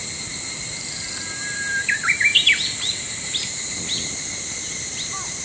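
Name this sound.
songbird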